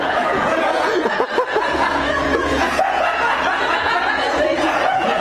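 Audience in a room laughing together, a continuous, dense mass of laughter with voices mixed in.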